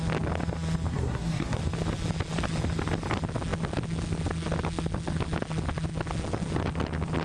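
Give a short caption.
Brushless motors and propellers of a 550mm quadcopter humming steadily, heard from the GoPro on board.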